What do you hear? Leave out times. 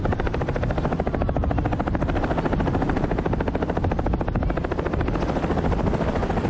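A tour helicopter taking off close by: the rapid, even chop of its rotor blades over loud engine noise.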